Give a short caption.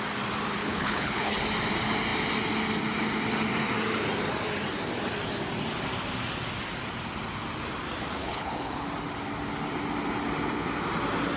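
Steady road traffic on wet pavement: tyre hiss and the engines of passing vehicles.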